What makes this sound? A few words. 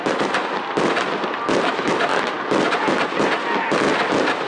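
fireworks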